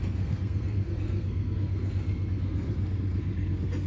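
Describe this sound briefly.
Norfolk Southern diesel freight locomotives approaching and passing at the head of an intermodal train: a steady low engine rumble that builds.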